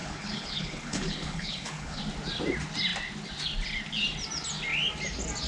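Small birds chirping faintly in the background, a run of many short, high chirps and twitters, over a faint steady low hum.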